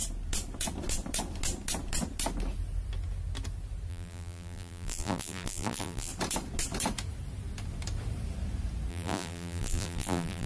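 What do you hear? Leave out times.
Ratchet head of a click-type torque wrench clicking in four quick bursts of several clicks each, separated by short pauses, as it tightens the connecting-rod cap bolts.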